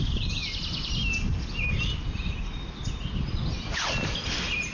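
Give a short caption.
Small birds chirping and calling again and again in the background.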